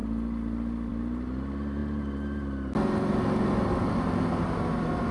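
2003 Kawasaki ZX-6R 636's inline-four engine running steadily at low revs while the bike rolls slowly. About two and a half seconds in, the throttle opens and the engine gets suddenly louder as the bike accelerates, with more wind and road noise.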